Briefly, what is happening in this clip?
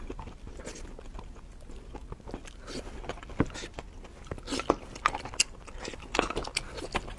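Close-miked eating of seafood: irregular biting and chewing with crunchy clicks.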